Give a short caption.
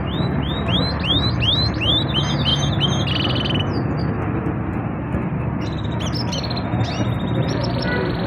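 Domestic canary singing.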